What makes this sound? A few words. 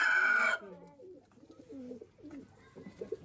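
rooster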